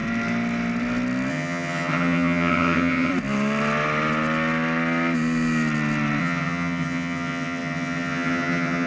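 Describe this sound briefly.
Triumph Street Triple R's 675 cc inline-three engine heard onboard at track speed, its pitch climbing under hard acceleration and dropping as the rider rolls off and brakes for corners, several times over.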